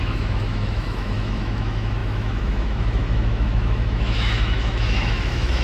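Steady low rumble of heavy engines from construction machinery and traffic. From about three and a half seconds in, a rushing noise rises over it.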